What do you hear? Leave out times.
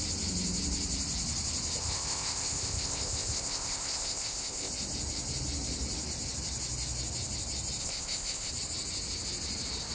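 Insects chirring steadily outdoors, a dense, high-pitched, rapidly pulsing drone that does not let up, with a low rumble underneath.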